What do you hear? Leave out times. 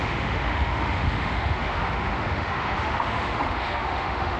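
Steady outdoor noise: the low rumble of wind buffeting the microphone over the even rush of distant road traffic.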